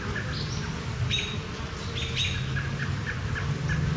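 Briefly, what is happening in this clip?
Songbirds chirping.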